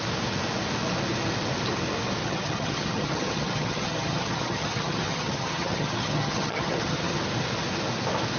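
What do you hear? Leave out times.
Steady hiss and sizzle of cooking on a gas stovetop: sliced sausages frying in a pan and a pot of spaghetti boiling. A few short, sharp ticks stand out from it.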